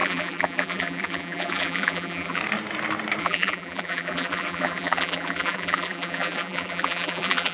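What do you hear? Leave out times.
Laser-cut wooden marble machines running: steel ball bearings rolling and clicking over wooden tracks and lift steps in a constant irregular clatter, over a steady hum from the drive mechanism.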